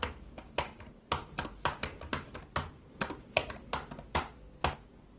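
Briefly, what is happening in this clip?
Typing on a computer keyboard: about twenty quick keystroke clicks at an uneven pace.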